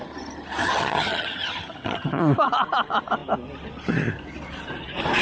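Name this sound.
RC car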